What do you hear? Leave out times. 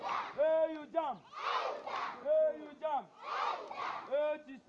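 A group of schoolchildren chanting together in rhythm.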